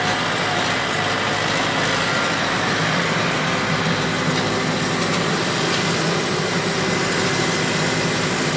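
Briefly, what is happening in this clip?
Tractor engine running steadily while pulling a trailed boom sprayer, heard close up from the driver's seat.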